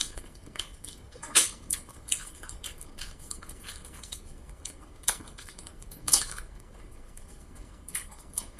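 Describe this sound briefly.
A person chewing and biting crunchy food close to the microphone.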